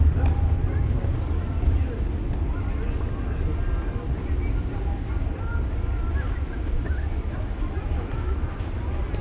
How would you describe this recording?
Köln, Gleisdreieck, things heard on the terrace of restaurant Olympia. The area is surrounded by busy rail tracks. (Sony PCM D50, Primo EM172)